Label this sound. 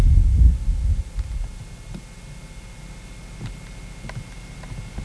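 wind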